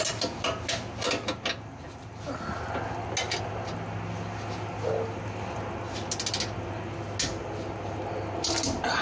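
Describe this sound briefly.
Wrench and hand tools clicking and knocking against metal as the lower bolt of a rear shock absorber is tightened under a van: irregular sharp metallic clicks in scattered clusters, over a steady low hum.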